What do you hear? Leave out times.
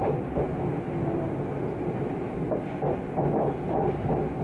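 London Overground Class 710 electric train heard from inside the carriage while running at speed: a steady rumble, with repeated clusters of clicks and knocks as the wheels cross rail joints and points.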